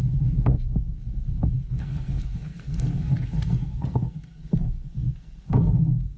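Water splashing and knocking as a small spotted bass is reeled in beside a kayak and lifted out, the loudest splash about five and a half seconds in, over a steady low rumble.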